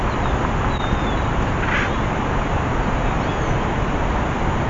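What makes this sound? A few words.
ambience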